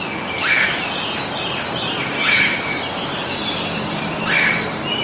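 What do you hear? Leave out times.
Red-headed woodpecker calling.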